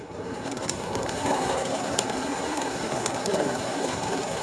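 Bernina B 335 domestic sewing machine starting up and stitching fabric, settling into a steady, fast run after about a second.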